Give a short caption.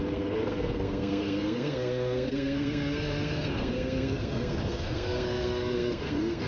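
Suzuki RM250 two-stroke dirt bike engine being ridden hard, its pitch climbing and dropping over and over as the throttle is worked and gears change.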